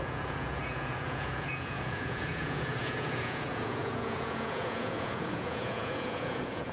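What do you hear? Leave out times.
Train noise: a diesel rail vehicle running, with rail and wheel noise.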